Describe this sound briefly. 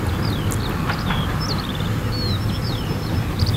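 Small birds chirping and trilling again and again over a faint, steady low rumble and hum from a distant passing electric train.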